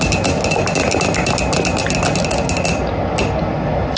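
Long false nails tapping quickly on a ceramic coffee mug: a rapid run of light clicks that stops about three seconds in.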